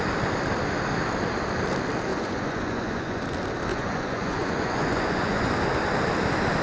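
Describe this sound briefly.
Onboard sound of a radio-controlled flying wing in flight: a steady rush of wind over the small camera's microphone, with a faint high motor-and-propeller whine that rises and falls with throttle.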